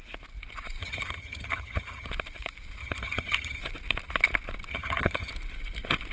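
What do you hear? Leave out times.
Mountain bike riding fast down a rough, wet trail, picked up by a GoPro: a steady low wind rumble on the microphone, with tyres running over dirt and stones and frequent knocks and rattles from the bike over the bumps.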